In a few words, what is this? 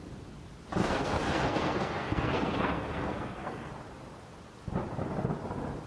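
thunder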